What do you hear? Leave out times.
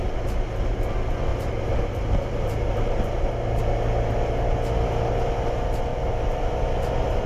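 Motorcycle riding at road speed: steady wind and road rush with the engine's drone underneath.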